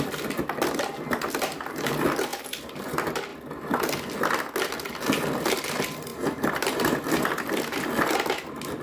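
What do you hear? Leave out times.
LG LHSXS2706S side-by-side refrigerator's door ice dispenser running on crushed ice: the crusher grinding and ice chips clattering into a plastic measuring bowl in a dense, continuous rattle.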